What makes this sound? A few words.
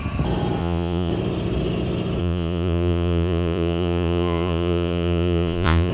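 engine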